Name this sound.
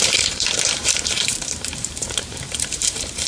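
plastic packaging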